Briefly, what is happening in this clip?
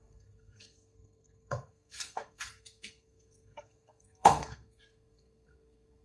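Kitchen knife cutting raw chicken on a wooden cutting board.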